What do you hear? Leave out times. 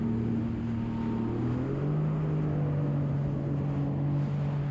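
Jet ski engine running under way.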